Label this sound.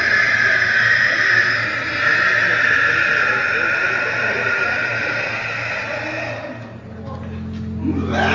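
human scream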